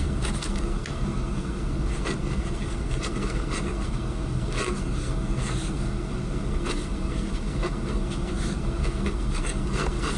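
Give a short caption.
Steel nib of a dip pen scratching across paper in short, irregular ink strokes.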